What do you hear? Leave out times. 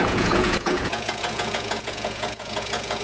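Changing a CWI Scorpion 16-inch jointer-planer over from jointer to planer.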